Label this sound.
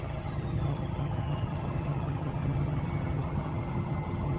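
truck engine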